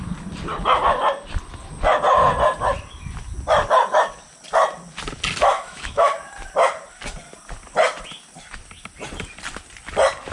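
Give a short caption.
A dog barking repeatedly.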